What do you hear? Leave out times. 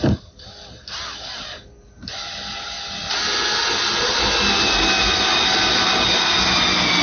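A few handling clicks and short trigger blips.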